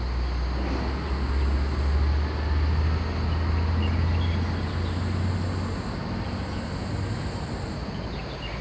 埔里鎮桃米里, Taiwan - In the parking lot
Birds singing, Chicken sounds, Dogs barking
Zoom H2n MS+XY